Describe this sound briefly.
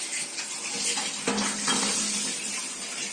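Hot oil sizzling in a pan, crackling as mustard seeds and lentils fry in it for a tempering.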